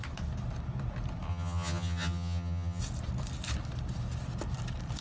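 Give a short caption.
Magic: The Gathering theme booster pack being torn open by hand: crinkling and a string of sharp tearing snaps.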